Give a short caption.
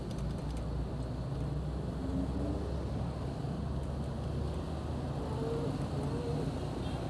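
Motorcycle riding in traffic: steady engine and road noise.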